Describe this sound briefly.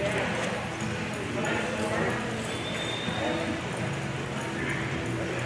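Hoofbeats of a cutting horse and cattle moving through soft arena dirt, with people's voices murmuring in the background.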